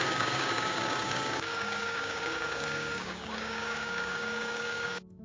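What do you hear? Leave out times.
Small cordless electric mini chopper running, its motor whining and blades whirring through chopped food.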